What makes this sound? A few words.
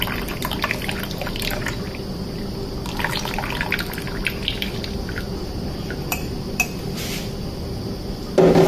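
tea pouring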